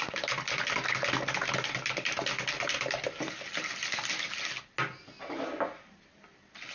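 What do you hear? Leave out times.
Hand-whisking a runny egg and yogurt batter in a plastic mixing bowl. The whisk clicks rapidly against the bowl over a wet sloshing sound.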